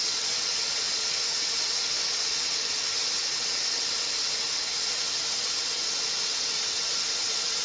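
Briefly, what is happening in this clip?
DIY CNC machine's spindle and end mill cutting aluminium: a loud, steady machine whine with several held tones over a constant hiss.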